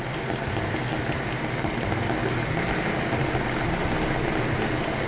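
Sliced peppers and tomato cooking gently in a pan over a gas burner, a steady sizzle with a low, even hum underneath.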